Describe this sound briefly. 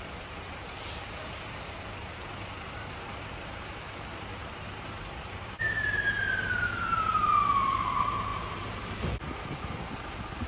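Emergency vehicles idling with a steady low engine hum under street noise.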